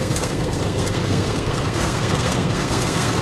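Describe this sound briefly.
Storm-force wind with rain and heavy surf breaking on the shore.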